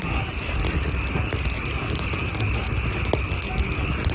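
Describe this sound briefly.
Campfire crackling in a metal fire pit, with irregular sharp pops scattered through, two of them louder than the rest.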